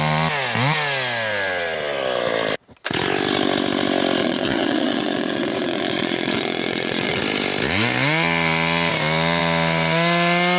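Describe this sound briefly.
A 51 cc Stihl two-stroke chainsaw runs at full throttle and cuts through logs. Its pitch sags and climbs back again and again as the chain bites into each cut and comes free.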